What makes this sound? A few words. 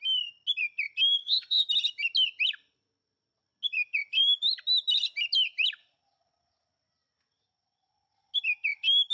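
magpie-robin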